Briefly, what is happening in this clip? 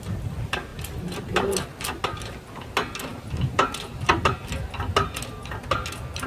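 Central Machinery hydraulic bottle jack in a shop press being pumped in short strokes.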